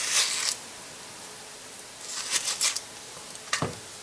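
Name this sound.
ice cream scoop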